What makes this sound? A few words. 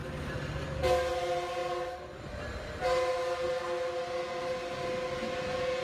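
train horn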